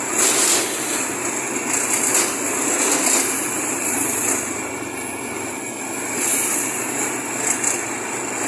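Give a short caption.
Steady wind and road rumble from riding along on a moving vehicle.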